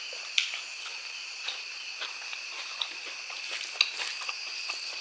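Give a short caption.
Close-up eating sounds: wet chewing, lip smacks and fingers squishing rice, with sharp clicks.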